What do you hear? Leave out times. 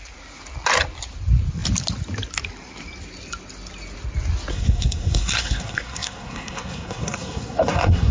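Handling noise of small die-cast toy cars and water in a plastic tub: soft sloshing and rustling with a few sharp clicks of the cars knocking together or against the plastic.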